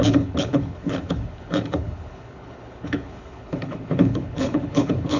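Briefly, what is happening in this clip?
Hand tool tightening the screws on a plastic intake airbox lid: three runs of rapid clicking and rubbing, with short pauses between them.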